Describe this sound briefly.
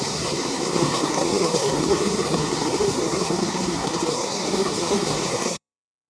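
Steady rushing roar of iron ore pouring from a shiploader chute into a bulk carrier's cargo hold, mixed with the loader's machinery.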